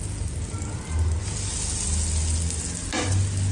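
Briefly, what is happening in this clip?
Breadcrumb-coated prawns sizzling in hot oil in a frying pan as they are added in a batch.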